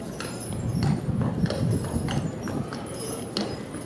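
A carriage horse's hooves clip-clopping on paved ground as it walks, pulling a carriage. A louder low rumble builds about a second in and eases off after a couple of seconds.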